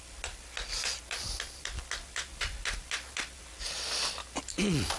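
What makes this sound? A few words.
screwdriver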